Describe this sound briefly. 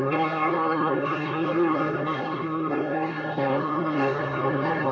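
Several church bells pealing together: rapid, overlapping strikes over a continuous ringing hum, held at an even level.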